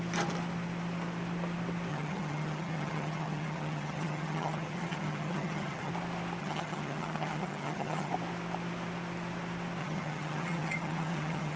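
A steady low machine hum, with a few light clinks and scrapes of a metal spoon against the cup and pan, most of them bunched together a little past the middle.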